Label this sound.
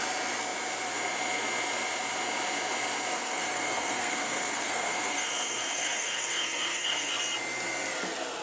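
valve grinder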